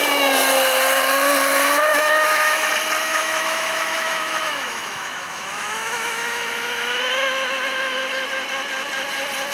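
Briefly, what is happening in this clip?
Homemade brushless electric RC catamaran speed boat running across the water. Its motor and propeller whine steadily, the pitch rising and falling several times as the throttle is opened and eased.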